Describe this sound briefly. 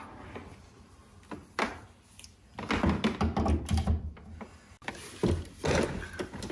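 Hard plastic knocks and thunks as a Roomba i3+ robot vacuum and its Clean Base dock are handled and set in place on a wooden floor.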